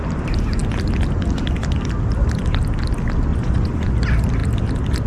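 Young kittens mewing in short, thin high squeaks, a few at a time, over a steady low rumble.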